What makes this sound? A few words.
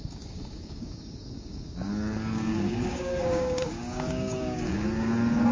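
cattle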